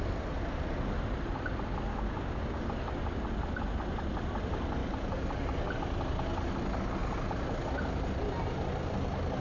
Rijeka, Croatia, Night Of Museums - Night of Museums - Sound Walk 2
Night Of Museums 2017 Rijeka